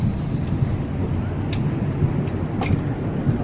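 Airliner cabin noise while passengers leave the plane: a steady low rumble with a faint hum, and a few sharp clicks and knocks.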